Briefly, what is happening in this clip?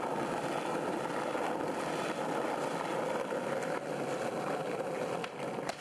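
Skateboard wheels rolling on asphalt, a steady loud rumble.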